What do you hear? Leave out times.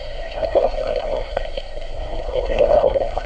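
Water heard underwater: a gurgling, rushing wash with many irregular clicks and crackles, over a steady mid-pitched hum.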